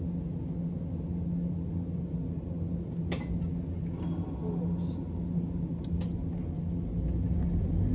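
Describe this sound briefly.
Inside a Hiroshima Electric Railway 1900-series tram (ex-Kyoto city tram): a steady hum over a low rumble.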